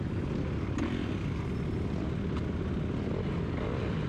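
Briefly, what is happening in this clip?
A pack of motocross dirt bikes revving at the starting gate, engines rising in pitch as they hold the throttle.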